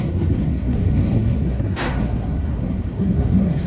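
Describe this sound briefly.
Freight train of covered hopper cars rumbling at close range, with a few sharp metallic clanks.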